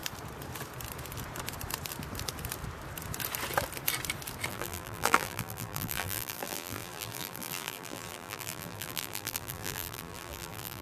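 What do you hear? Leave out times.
Campfire of dry twigs and split kindling crackling as it catches and flares, a steady patter of small snaps, with a few louder knocks scattered through.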